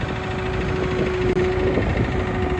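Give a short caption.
Case 70XT skid steer loader's diesel engine running steadily under load while it handles a lumber stack.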